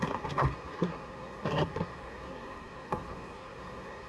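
A spool of cord being handled: a few soft clicks and knocks, the sharpest about half a second in, and a brief rustle about one and a half seconds in.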